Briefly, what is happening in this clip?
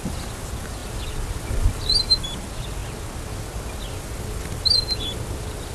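A playground swing squeaking faintly.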